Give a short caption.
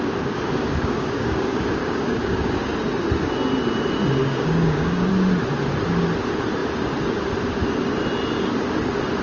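Steady low background noise, like a fan or distant traffic, with no speech.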